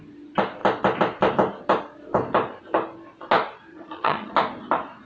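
Chalk writing on a blackboard: a quick, irregular run of short taps and scratchy strokes as the letters are written.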